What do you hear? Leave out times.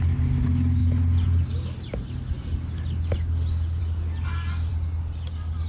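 Chickens clucking and small birds chirping in the background.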